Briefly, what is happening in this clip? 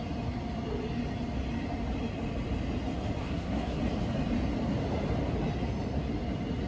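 CN train 273's cars rolling by on the rails, a steady, unbroken noise of wheels on track.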